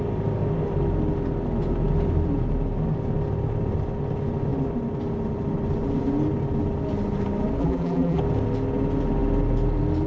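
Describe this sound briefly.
Isuzu 2KG-LR290J4 (Erga Mio) diesel route bus under way, heard from inside the cabin: a low engine rumble whose pitch rises and falls several times as the bus accelerates and slows.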